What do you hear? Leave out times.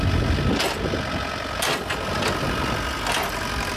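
IHI mini excavator's diesel engine running steadily under working load, with frequent sharp clanks and knocks from the bucket and steel tracks as it scrapes and piles soil.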